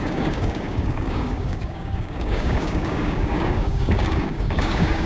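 Steady rumble of a fully rigid fat-tire mountain bike (2017 SE OM Duro, 27.5 x 3 inch tires) rolling over dirt singletrack, with wind over the microphone and occasional sharp knocks and rattles from bumps.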